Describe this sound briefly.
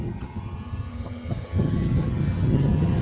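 Propeller-driven Zero fighter flying overhead, its engine droning steadily from high up, over a heavy low rumble that swells and fades.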